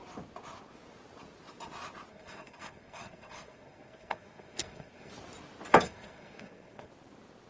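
Metal palette knife scraping and rubbing as it mixes oil paint on a palette: faint, repeated short strokes, then a couple of sharp clicks, the louder one about five and a half seconds in.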